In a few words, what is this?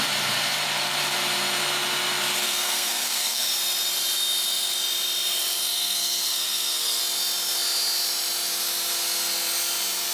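belt sharpener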